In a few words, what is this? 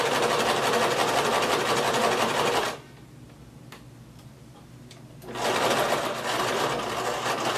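sewing machine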